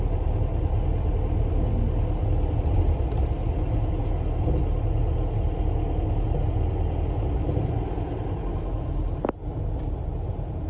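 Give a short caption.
Community bus heard from inside the cabin while under way: a steady low rumble of engine and road noise.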